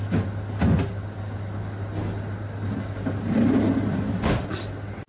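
Plastic food containers knocking as they are handled in a refrigerator's bottom freezer drawer. The drawer then shuts with a sharp thump a little before the end, over a steady low hum that stops abruptly.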